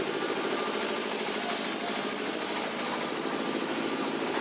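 Combined rotary slotter with die cutter for corrugated board running, a loud, steady, fast mechanical clatter from its rotating slotting heads and shafts.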